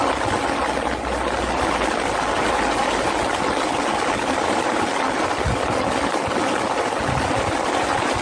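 Steady rain falling, an even wash of noise without breaks.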